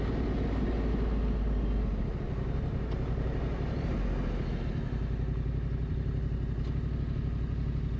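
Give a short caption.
Yamaha Ténéré 700's parallel-twin engine running steadily at speed, with wind and road noise.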